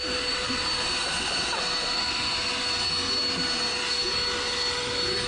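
Handheld cordless vacuum cleaner running steadily with a high whine, starting suddenly just after the start.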